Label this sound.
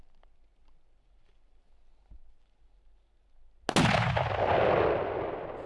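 rifle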